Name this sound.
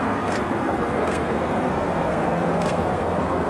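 vehicle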